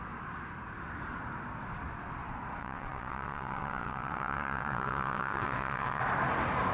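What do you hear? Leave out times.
Highway traffic.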